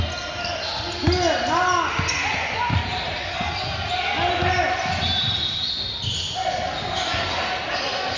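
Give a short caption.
A basketball game on a hardwood gym floor: the ball bounces and dribbles, sneakers give brief high squeaks several times, and players and spectators shout, all echoing in the large hall.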